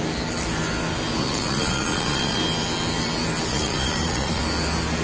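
A steady low electrical hum with a faint buzz, and a deeper rumble joining about three seconds in.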